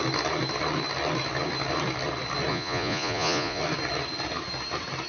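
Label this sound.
hand mixer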